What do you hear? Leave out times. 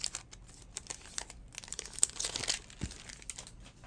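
A stack of trading cards being flipped through by hand, the card stock sliding and scraping against itself in papery rustles.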